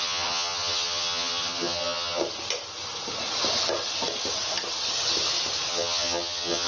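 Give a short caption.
Onion and tomato masala sizzling in hot oil in a kadai while a metal spoon stirs it, with irregular scrapes and taps of the spoon against the pan. The tomatoes are frying down to a soft pulp.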